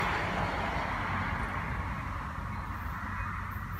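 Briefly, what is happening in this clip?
Outdoor background noise on a railway platform as a distant train approaches.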